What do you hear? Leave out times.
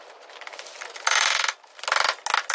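Metal clinks, knocks and rattles of tools and steel parts as the front-axle steering swivel housing of a Ford TW25 tractor is worked loose and lifted off by hand.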